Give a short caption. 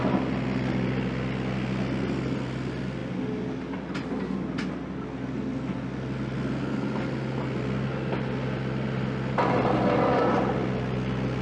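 Caterpillar 302.7D mini excavator's diesel engine running steadily as the machine swings and digs.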